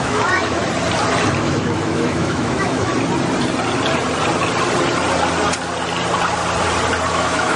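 Ride-boat ambience: a steady low hum as the attraction boat moves along, with voices mixed in.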